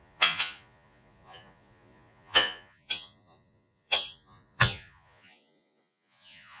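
A plastic rice paddle knocking against a glass bowl while cooked rice is scooped out onto a plate: about six sharp clinks, spread unevenly, with quiet between them.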